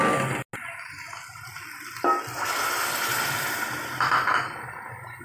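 Frying dal and chicken masala in a steel pot sizzles as water is added and is stirred with a wooden spatula. A few knocks of the spatula against the pot ring out, one at the start, one about two seconds in and one around four seconds, with a steady sizzling hiss between the last two.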